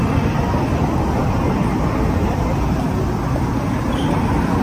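Steady city street noise, mostly road traffic passing on a busy main road.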